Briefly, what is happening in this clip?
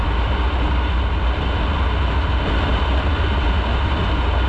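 Motorcycle riding at a steady speed: engine and road noise under a heavy, constant wind rumble on the microphone.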